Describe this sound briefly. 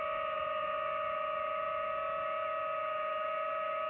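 FPV quadcopter's electric motors and propellers whining at a steady pitch in cruising flight.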